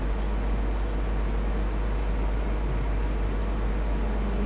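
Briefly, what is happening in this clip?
Steady room tone in a quiet lecture room: a low hum with a thin, steady high-pitched whine over it, and a few faint, isolated clicks spread through.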